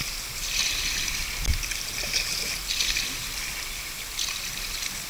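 Kayak paddle strokes in calm sea water: a splash and drip from the blade every second or so, over a low rumble, with a single dull knock about a second in.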